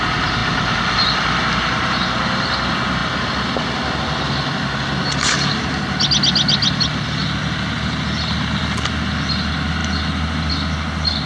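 Pickup truck engine running steadily as it tows a loaded horse trailer away, with birds chirping, including a quick run of high chirps a little past halfway.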